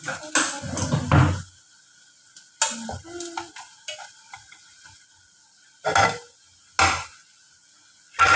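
Kitchen handling noises while frying: wooden chopsticks tapping and scraping in a frying pan, a few separate knocks, and a louder, longer handling noise near the end.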